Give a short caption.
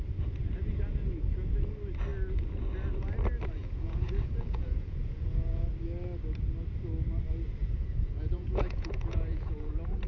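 Wind rushing over a camera microphone in paraglider flight, a steady, loud low rumble.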